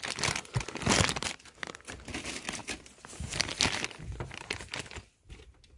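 Thin clear plastic packaging crinkling and rustling in irregular bursts as it is handled and pulled open, dying away about five seconds in.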